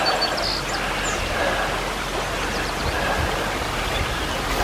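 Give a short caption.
Steady outdoor ambience on a riverbank: a soft, even rush of air and water.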